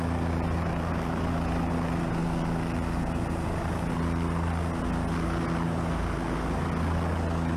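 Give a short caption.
Rescue helicopter hovering close overhead: steady, loud rotor and engine noise with a constant low hum.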